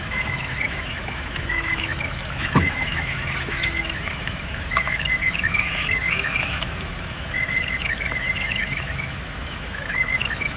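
Small birds chirping in short repeated series over a steady hiss of outdoor background noise, with a few sharp clicks, one about two and a half seconds in and one near the end.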